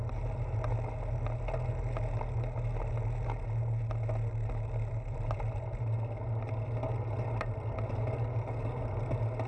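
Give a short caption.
Steady rumble of wind and rolling noise from a bicycle in motion, picked up by a handlebar-mounted GoPro Hero 4, with scattered sharp clicks and knocks from bumps.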